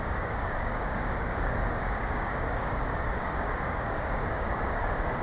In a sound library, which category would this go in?
Soundscapes > Nature